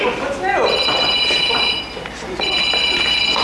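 Telephone ringing twice, each ring a steady high-pitched tone lasting about a second, with a short pause between them.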